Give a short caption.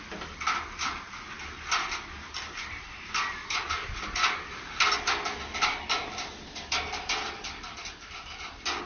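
Light rain.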